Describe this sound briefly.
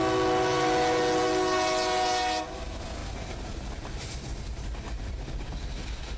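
Union Pacific EMD SD70M diesel locomotive sounding its air horn in several blasts, the last one long.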